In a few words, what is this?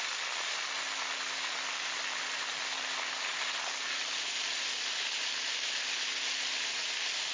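hiss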